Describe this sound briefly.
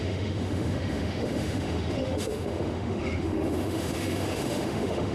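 Amtrak passenger train rolling past at close range.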